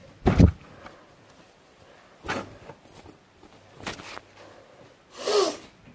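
Plush toys being handled and set down right by the microphone. A loud thump comes about half a second in, softer knocks and rustles follow, and there is a longer rustle near the end.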